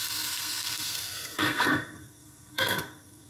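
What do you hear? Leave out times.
Zucchini and potato pieces sizzling steadily in oil in a stainless steel pan.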